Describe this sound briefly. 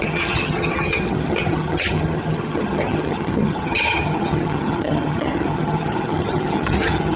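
Spatula stirring muskmelon seeds as they dry-roast in a nonstick pan: irregular sharp clicks and taps of the spatula against the pan and the seeds, over a faint steady hum.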